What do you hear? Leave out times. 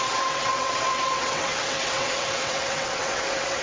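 Multi-head water jet cutting machine running.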